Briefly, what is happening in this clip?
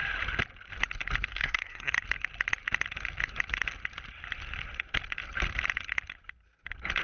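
RC car driving through snow, heard from a camera mounted on it.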